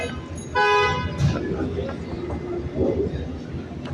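A car horn honks once, a short steady blast about a second in, over low street noise.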